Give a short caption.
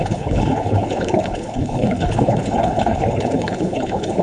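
Scuba diving heard underwater through a camera housing: a muffled, continuous bubbling rush of a diver's exhaled bubbles from the regulator, swelling and fading, with a short high hiss a few times.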